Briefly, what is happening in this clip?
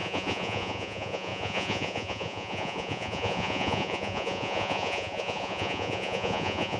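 Passenger coaches of a Vietnamese express train rolling past close by, their wheels running on the rails in a dense, steady noise.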